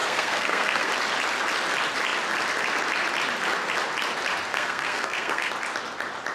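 Audience applauding, a dense steady clapping that thins out to a few separate claps and dies away near the end.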